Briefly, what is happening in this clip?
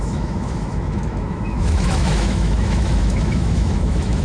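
Cabin noise of a Boeing 737 MAX 8 landing.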